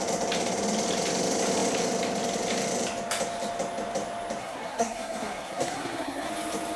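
Stepper motors and gearboxes of a Sixi robot arm whining and clicking as the arm is driven, with a steady high whine and rapid ticking. A lower tone joins about five and a half seconds in as another joint moves.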